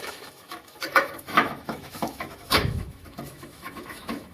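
Scattered clicks, scrapes and knocks of a new inline fuel filter and its fuel lines being handled and slid into place by a gloved hand, with one heavier thump near the middle.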